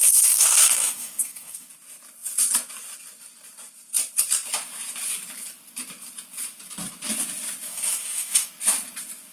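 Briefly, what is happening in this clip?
Foil trading-card packs crinkling as they are pulled from the box and handled.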